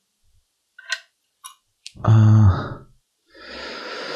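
A man's wordless vocal sounds: a few small mouth clicks, a short voiced hesitation sound a little after two seconds in, then an audible exhale near the end.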